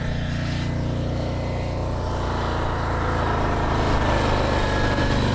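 Harley-Davidson Road King Special's V-twin engine running steadily, its sound slowly growing louder.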